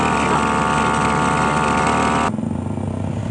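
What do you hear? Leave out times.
Small brush-cutter engine rigged as a long-tail boat outboard, running steadily at speed while driving the boat. It is loud for long stretches.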